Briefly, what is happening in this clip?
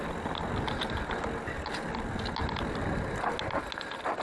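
Mountain bike riding over a rough dirt-and-rock singletrack.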